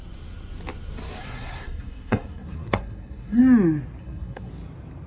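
Chef's knife slicing through smoked picanha on a wooden cutting board, with two sharp knocks of the blade on the board. The loudest sound is a short hummed vocal sound, falling in pitch, a little past halfway. Crickets make a steady high chirring from about halfway on.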